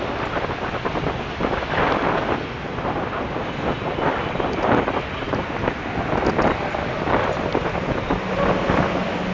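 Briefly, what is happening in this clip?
Gusty wind buffeting the microphone of a camera carried on a moving bicycle, over steady rolling road noise.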